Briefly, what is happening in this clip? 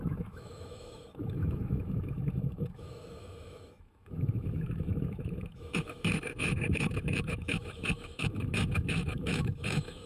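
Underwater scraping of compacted barnacle growth off a boat's keel.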